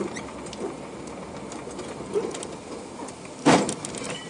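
Steady engine and road noise heard from inside a heavy vehicle's cab, then, about three and a half seconds in, a single loud bang as its front rear-ends a car.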